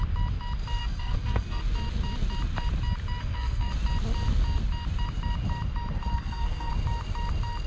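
Paragliding variometer beeping rapidly at a steady pitch, several beeps a second, its climb tone in rising air. Heavy wind noise on the microphone rumbles underneath.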